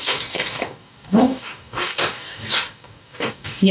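Tarot cards shuffled with quick clicks, then a few cards laid on the table with separate sharp taps. A short low vocal sound about one and a half seconds in, and a spoken word at the end.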